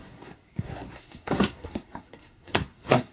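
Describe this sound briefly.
Cardboard shipping box being slit open with a knife along its packing tape and handled: a string of irregular short scrapes, crinkles and knocks of cardboard and tape.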